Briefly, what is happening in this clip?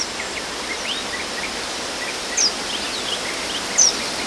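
Outdoor field ambience.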